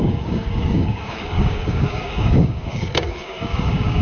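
Mountain bike riding down a dirt singletrack: uneven rumble of the tyres and bike over the trail mixed with wind buffeting the microphone, and one short sharp click about three seconds in.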